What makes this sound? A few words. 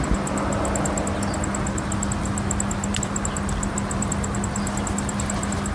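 ambient noise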